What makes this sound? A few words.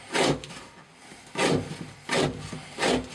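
knife whittling wood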